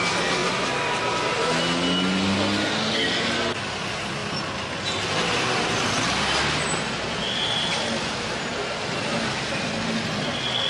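City street traffic: old cars driving past with their engines running, with the voices of a crowd mixed in.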